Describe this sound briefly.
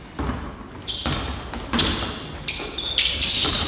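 A basketball thudding on a hardwood gym floor during a live drill: a handful of irregular dribbles and catches, with short high squeaks of sneakers on the floor, all echoing in a large hall.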